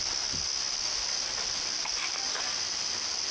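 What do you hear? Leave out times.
Steady, high-pitched insect chorus, such as crickets or cicadas.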